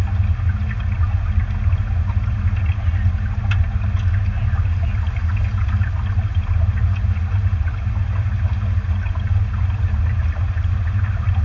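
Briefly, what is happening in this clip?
Motorboat running under way, a steady low rumble of its engine and hull through the water.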